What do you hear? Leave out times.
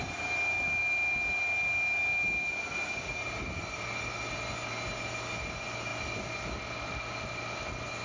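Floor-type CNC horizontal boring mill running as it machines a large casting.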